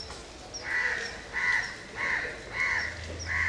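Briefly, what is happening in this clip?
Crow cawing.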